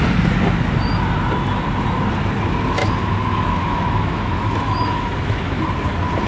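Road traffic passing on a busy street: a steady mix of car and motorbike engines and tyre noise.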